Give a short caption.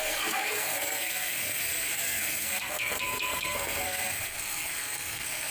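Meat and masala sizzling as they fry in oil in a metal pot, with a metal spoon stirring and scraping through them.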